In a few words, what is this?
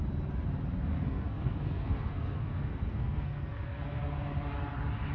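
engine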